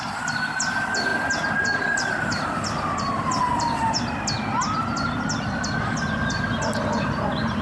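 A distant emergency-vehicle siren wails, rising and falling slowly twice, over a steady low rumble of wind on the microphone. A bird repeats a short high note about twice a second until near the end.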